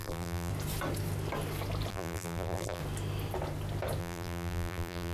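Wooden spatula stirring thick gravy with whole potatoes in a stainless steel pan, giving scattered soft scrapes and knocks against the pan, over a low steady hum.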